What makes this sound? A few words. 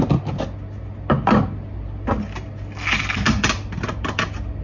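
pouring granules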